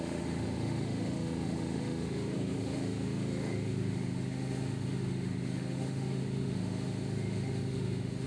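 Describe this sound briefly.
The engine of a motorized outrigger boat (bangka) running steadily under way, holding an even pitch with no change in speed.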